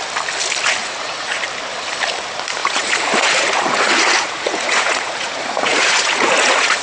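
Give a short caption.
Shallow stream babbling over rocks and stones: a steady rush of running water with constant small splashes that rise and fall from moment to moment.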